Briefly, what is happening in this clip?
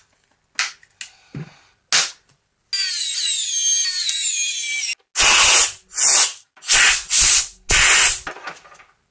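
Small clicks and taps as phone parts are handled during reassembly.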